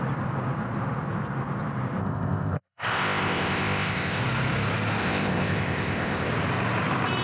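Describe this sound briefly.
Steady engine and road noise of a car driving, heard from inside.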